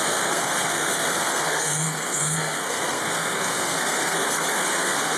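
Hail and heavy rain falling on a gravel driveway and garden: a dense, steady hiss of pelting.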